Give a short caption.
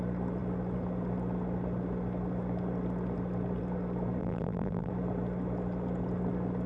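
Aquarium pump humming steadily, with an even rush of moving water.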